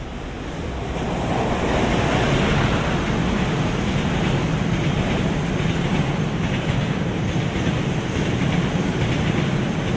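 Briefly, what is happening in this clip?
Freight train passing, wheels rolling and clattering on the rails.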